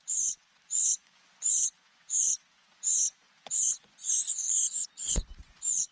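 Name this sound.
cuckoo chick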